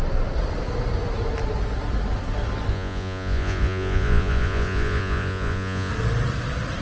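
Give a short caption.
City street traffic: a motor vehicle passes.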